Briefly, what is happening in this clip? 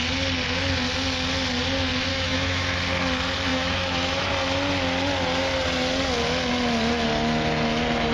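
Diesel pickup truck's engine running at high, nearly steady revs under full load as it drags a weight-transfer pulling sled. The pitch wavers slightly.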